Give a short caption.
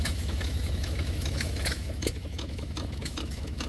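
Small stationary hit-and-miss gas engines running, a steady low chugging with irregular sharp pops and clicks from their firing and valve gear.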